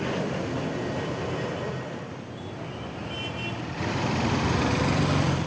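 Road traffic noise: vehicles running past on a busy road, the rumble growing louder over the last two seconds before cutting off suddenly.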